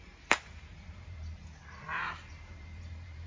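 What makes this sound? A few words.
gateball mallet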